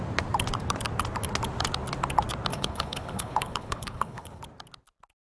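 Rapid, irregular clicking and tapping over a low hum, with a few short squeaks, fading out to silence a little after four and a half seconds in.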